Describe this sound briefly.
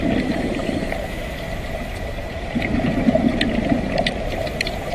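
Underwater sound of a scuba diver breathing.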